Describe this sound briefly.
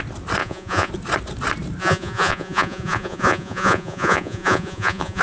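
A knife blade carving and scraping dry wood to make tinder shavings.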